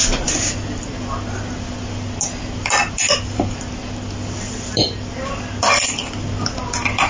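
Metal forks clinking and scraping against a glass jar as pieces of fish are pried out. There are a handful of scattered light clinks, the sharpest about four and a half seconds in.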